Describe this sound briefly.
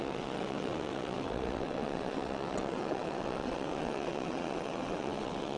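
Ocean surf washing in over the sand with wind on the microphone, a steady rush of noise.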